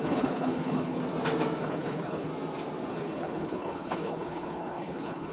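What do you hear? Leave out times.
Jelcz 120M/3 city bus heard from inside the passenger cabin: the engine and driveline whine falls as the bus slows, runs quieter for a while.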